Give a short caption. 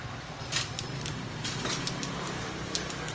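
Steady low motor rumble, engine-like, with scattered sharp clicks and knocks on top.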